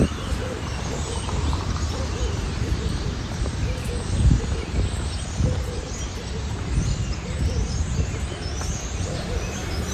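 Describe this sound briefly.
Street ambience: birds chirping over a steady low traffic rumble.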